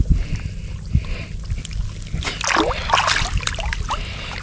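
Shallow, weedy water sloshing and splashing as people wade through it, over a steady low rumble. The splashing is loudest a little past the middle.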